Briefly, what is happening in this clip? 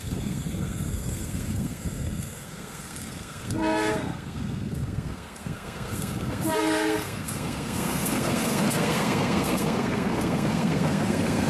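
Diesel-hauled passenger train.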